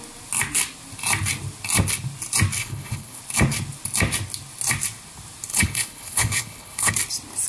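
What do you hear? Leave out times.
Knife chopping leafy herbs on a plastic cutting board.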